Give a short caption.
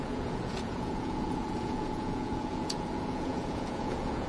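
Steady road noise of a car cruising on an expressway, heard inside the cabin: tyre and engine rumble with a faint steady hum.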